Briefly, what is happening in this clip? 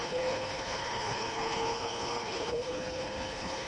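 2020 Yamaha R1's 998 cc crossplane inline-four under hard acceleration from low speed in first gear.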